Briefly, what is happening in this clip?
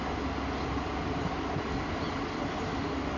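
JR Shikoku 2000 series diesel railcar running past close by, its diesel engines giving a loud, steady low drone.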